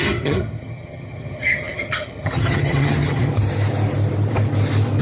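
A few knocks and a click as hands work dough on the table. After a cut, clear plastic film rustles as it is handled, over a steady low pulsing hum.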